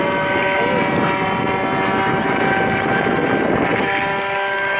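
Radio-controlled model airplane flying overhead, its motor and propeller giving a steady, even-pitched drone. A rush of wind on the microphone swells about three seconds in and then falls away.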